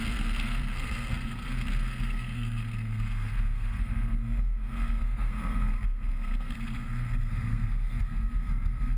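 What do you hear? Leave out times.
Toyota Celica GT's 1.8-litre four-cylinder engine driving hard, its pitch rising and falling repeatedly with the throttle and gear changes. A steady rushing hiss from wind and the wet road runs under it.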